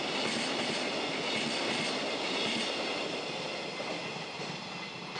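Freight train of empty container flat wagons (Koki type) rolling past, wheels running on the rails. The last wagon goes by about three seconds in, and the sound then fades away.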